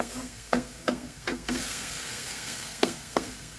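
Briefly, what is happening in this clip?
Wooden spatula stirring banana blossom in a large metal wok: a dozen or so irregular scraping knocks against the pan, each ringing briefly, over a steady sizzle from the pan.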